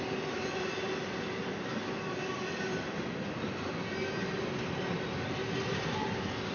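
Double-stack container cars of a freight train rolling past close by: a steady rumble and clatter of wheels on rail, with a thin steady whine over it.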